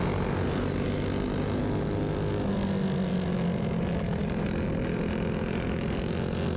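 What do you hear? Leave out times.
Racing go-kart's four-stroke single-cylinder engine running hard, heard onboard, its pitch rising and falling with the throttle. Other karts' engines run close alongside.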